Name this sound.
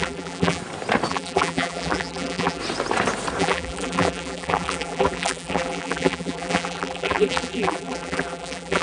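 footsteps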